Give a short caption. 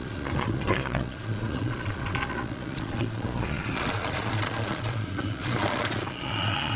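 Steady low mechanical hum throughout, with occasional clicks and scrapes of hand tools on metal fittings as hoses and clamps are worked on under the truck.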